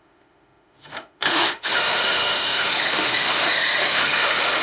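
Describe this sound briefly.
Ryobi cordless drill boring through the steel frame plate of a garden tractor: a couple of short trigger blips.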